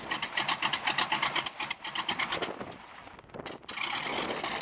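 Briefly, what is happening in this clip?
North American T-6 Texan's radial engine starting.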